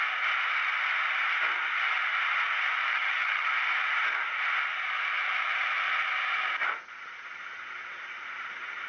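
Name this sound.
hiss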